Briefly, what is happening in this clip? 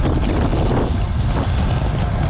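Steady wind rushing over the microphone of a camera carried on a bicycle at racing speed: a loud, unbroken low rumble.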